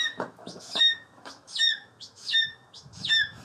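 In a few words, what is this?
eagle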